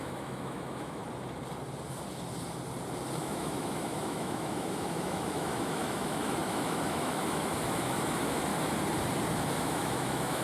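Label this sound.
surf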